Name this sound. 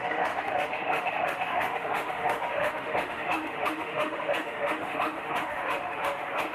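nail machine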